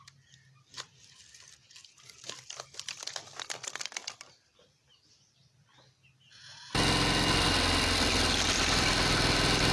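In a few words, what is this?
electric motor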